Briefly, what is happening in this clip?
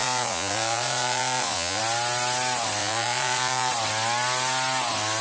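Large two-stroke chainsaw ripping a plank lengthwise from a squared log.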